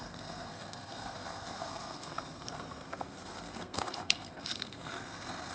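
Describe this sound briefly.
Masking tape being peeled off the edges of a watercolour sheet, with paper rubbing and rustling as it is handled. There are irregular sharper crackles.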